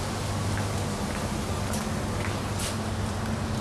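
Steady low hum of room tone with a handful of faint, scattered ticks.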